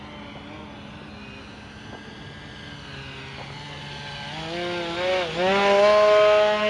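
E-flite QQ Edge RC aerobatic plane's electric motor and propeller whining, growing louder as the plane comes in low and passes close, loudest about five and a half seconds in. The pitch dips briefly and rises again just before the loudest part.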